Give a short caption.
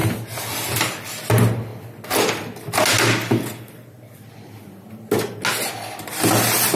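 Handling of a plastic APC Back-UPS case on a table: irregular knocks, clicks and rubbing as its power plug is pulled and the unit is moved about.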